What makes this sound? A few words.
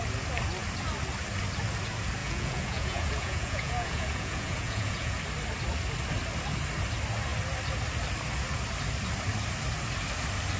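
fountain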